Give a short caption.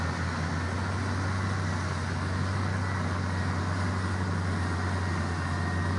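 Case IH tractor engines running steadily under load while pulling reversible ploughs through stubble: a constant low drone with a thin, slightly wavering high whine.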